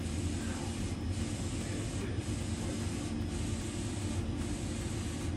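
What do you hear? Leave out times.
Wide-format DTF printer with Epson print heads running a print job: a steady whirring hiss over a low hum.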